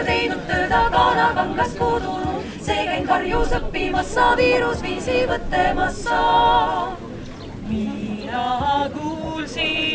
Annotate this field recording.
open stage at mooste theater, outside. women choir singing